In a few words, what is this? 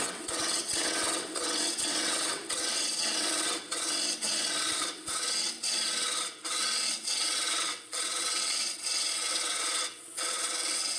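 wood lathe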